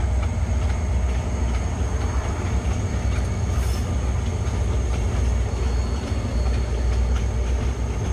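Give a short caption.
A train led by EMD GP20 diesel locomotives passing, with a steady, heavy low engine rumble and wheels running on the rails.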